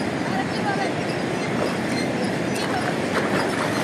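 Steady rush of outdoor background noise at a river, with a few faint short calls now and then.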